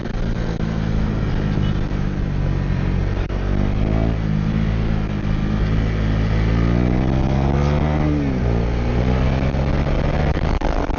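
Motorcycle engine running steadily at low revs, with the revs rising and falling briefly twice, the second time about seven and a half seconds in.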